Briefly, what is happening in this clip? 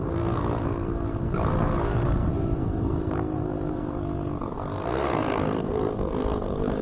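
Yamaha XTZ trail bike's single-cylinder four-stroke engine running loud with only the header pipe and no muffler, heard from the rider's seat while riding.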